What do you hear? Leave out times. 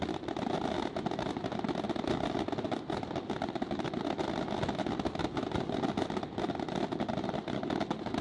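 Aerial firework shells bursting in a dense, continuous barrage.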